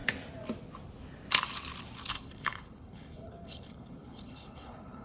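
Hands handling small paper-craft pieces on a tabletop: a couple of light clicks, then a short crinkle about a second in, followed by a few softer rustles.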